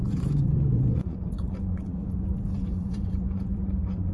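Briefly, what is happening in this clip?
Close-up eating sounds: crispy fried chicken being bitten and chewed.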